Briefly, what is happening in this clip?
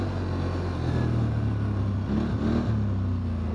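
Polaris Sportsman 850 XP ATV's twin-cylinder engine running steadily under way on a trail.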